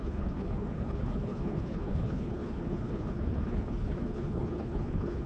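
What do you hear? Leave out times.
Wind rushing over the microphone with the wash of surf.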